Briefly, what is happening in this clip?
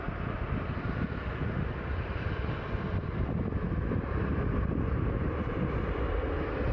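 Boeing 737 jet engines running at taxi power: a steady jet whine and rumble.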